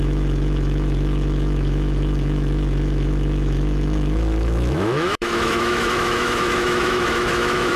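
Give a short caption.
Suzuki GSX-R750 inline-four running through an Akrapovic megaphone exhaust while standing still.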